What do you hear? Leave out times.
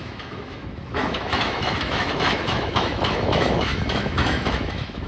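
Hydraulic demolition excavators breaking up a concrete building: a dense clatter of crunching concrete and falling rubble over the steady run of their diesel engines.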